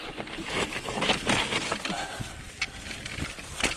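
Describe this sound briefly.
Mountain bike riding down a dirt forest trail: tyres rolling over packed dirt, with frequent clicks and knocks as the bike's chain and frame rattle over bumps.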